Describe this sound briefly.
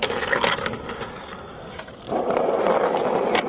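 Skateboard wheels rolling on concrete and asphalt, with repeated sharp clacks and slaps of the board popping and landing tricks.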